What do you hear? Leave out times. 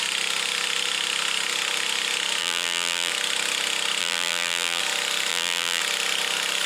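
Garden tractor's small engine running steadily.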